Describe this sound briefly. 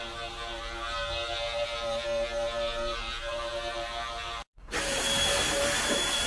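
Electric clippers buzzing steadily as they shear the tufted rug's yarn pile.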